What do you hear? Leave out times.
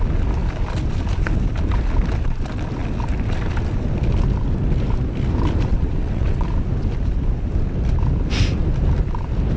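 Wind buffeting the on-board camera's microphone while a Calibre Bossnut mountain bike rolls fast over a chalk-and-grass double-track.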